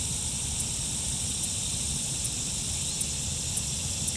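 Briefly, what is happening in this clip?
Outdoor pond-side ambience: a steady high insect buzz over a steady low rumble.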